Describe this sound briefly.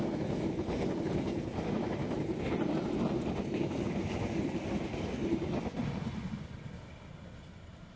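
A long train of new-generation stainless-steel passenger coaches rushing past at speed, wheels clattering over the rail joints.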